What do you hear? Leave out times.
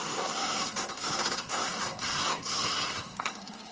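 Hand-held turning tool cutting into a large wood blank spinning on a wood lathe: a loud, steady scraping as the wood peels off in thick chips, broken by short gaps each time the tool lifts off, over a steady hum from the lathe.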